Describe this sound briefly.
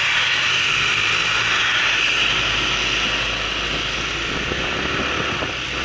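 Wind rushing over the microphone together with the running engine and tyre noise of a large touring scooter under way.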